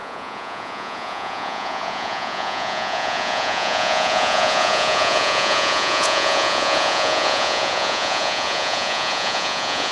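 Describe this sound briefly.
A KTX high-speed train passing along the elevated line.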